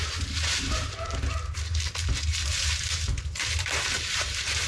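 Rustling and crinkling handling noise with scattered light clicks, two sharper ones a little past halfway, over a steady low hum.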